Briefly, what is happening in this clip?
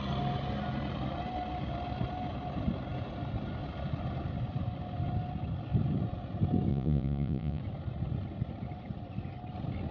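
Kubota tractor's diesel engine running steadily under load as it drags a tilling implement through wet paddy mud, growing fainter as the tractor moves away.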